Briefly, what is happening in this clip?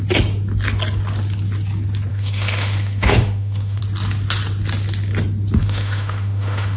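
Glossy slime being stretched, folded and squeezed by hand with sequins, glitter, beads and clay mixed in, giving sticky crackles and clicks.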